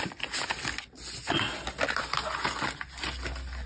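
Acrylic nail brushes and their cardboard box being handled, with scattered light clicks and soft rustling.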